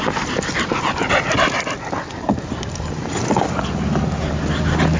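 A Border Collie panting, with scattered scuffs and clicks. From about halfway a low, steady hum builds up beneath it.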